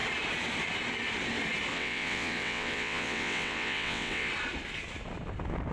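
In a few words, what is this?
train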